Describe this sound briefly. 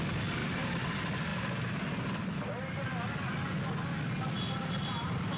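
A procession of motorcycles and scooters riding slowly past, many small engines running together in a dense, steady drone.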